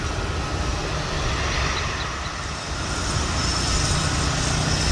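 Airbus A400M military transport on the runway, its four TP400 turboprop engines running as a steady distant rumble, with a high whine coming up about halfway through.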